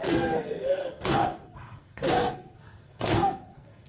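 A crowd of men performing sina zani, striking their chests in unison about once a second. Each of the four strikes comes with a short collective shout.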